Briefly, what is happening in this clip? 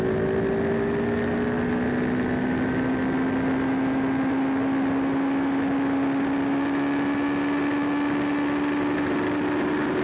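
Sport motorcycle engine running hard at high revs with wind rushing past, heard from on the bike.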